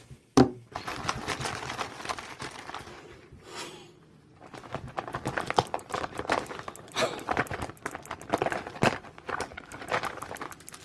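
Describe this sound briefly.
Close, crackly crinkling and tearing of plastic and paper packaging as small makeup items are unwrapped and handled. The rustling is dense and full of small clicks.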